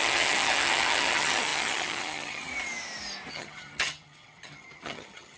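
Miele C3 canister vacuum cleaner running with a loud, even rush of suction, then switched off about one and a half seconds in: the motor spins down with a falling whine and the rush fades. A sharp knock comes about three and a half seconds in, followed by lighter knocks as the machine is handled.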